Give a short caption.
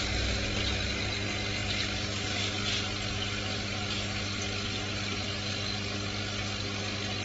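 Steady hum of running aquarium equipment, with the soft fizz of air bubbles rising through the water.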